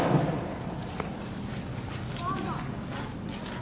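A single loud bang from tear gas being fired, trailing off over about half a second, followed by a brief shout from the protesters.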